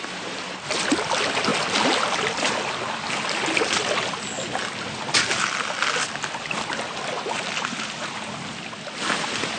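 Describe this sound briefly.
Small lake waves lapping and washing over shoreline rocks and sand, swelling in louder surges now and then.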